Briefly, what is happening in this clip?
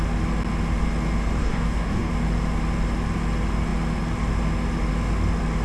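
A steady, low, machine-like hum with several held tones over a deep rumble, fluttering quickly and unevenly in loudness without ever stopping.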